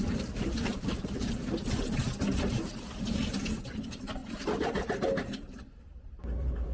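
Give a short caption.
Tap water running into a stainless steel sink as glass cups are rinsed by hand, with a few knocks of glass against glass or the sink.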